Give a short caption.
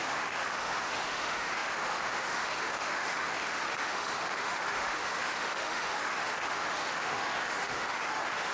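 Concert audience applauding, a dense, steady clapping.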